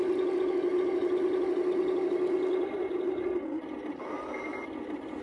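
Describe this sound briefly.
HengLong 1/16 RC Sherman tank running: a steady mechanical whine.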